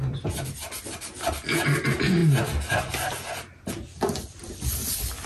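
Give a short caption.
A marker scratching and rubbing across a sheet of paper on a hard tabletop in many short strokes as a signature is written.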